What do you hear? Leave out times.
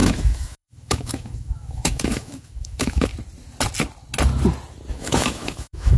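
Machete chopping through the stalk of a bunch of green bananas as the hands are cut and broken off.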